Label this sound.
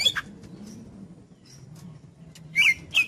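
magpie-robin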